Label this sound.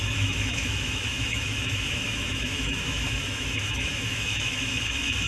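background noise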